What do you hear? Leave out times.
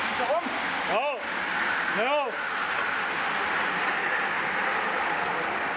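Roadside ambience of a bicycle race: the rushing noise of a group of road bikes passing.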